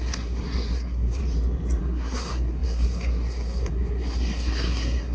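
Close-up chewing of a mouthful of fish taco with shredded napa cabbage: faint, irregular crunching, over a low steady hum.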